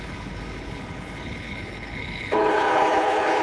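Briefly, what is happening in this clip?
Freight train of empty bulkhead flatcars rolling past with a steady rumble and a thin high whine.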